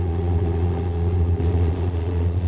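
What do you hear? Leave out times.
Airbus A319 cabin noise in flight: a steady low rumble of the engines and airflow.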